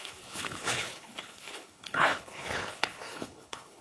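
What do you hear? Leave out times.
Close-up eating sounds from two people eating chicken curry and rice by hand: chewing, mouth clicks and fingers working through rice on steel plates, in scattered short clicks and soft wet smears.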